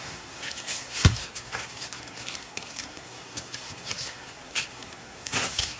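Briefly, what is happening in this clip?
Scattered small taps, clicks and rustles of hands handling jute-wrapped craft pieces while fitting and gluing a head onto a body, with a few louder knocks.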